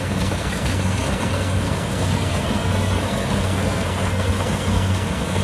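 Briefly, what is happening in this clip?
Kubota DC70 rice combine harvester running steadily as it cuts and threshes rice, its diesel engine a steady low drone under the noise of the machine.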